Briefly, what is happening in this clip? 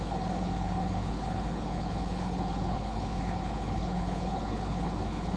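Cruse CS 185 ST RD planetary scanner running through a scan: a steady machine hum with two held whining tones and a throbbing low hum.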